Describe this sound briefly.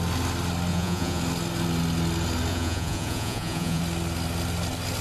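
Zero-turn riding mower's engine running steadily as it cuts grass, an even low drone that holds one pitch.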